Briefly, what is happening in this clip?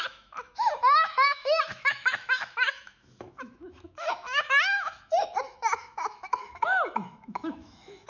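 A three-year-old boy laughing hard, a high-pitched belly laugh in rapid ha-ha-ha runs that come in three bouts with short pauses.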